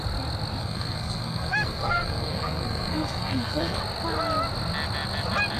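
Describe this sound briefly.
Canada geese honking.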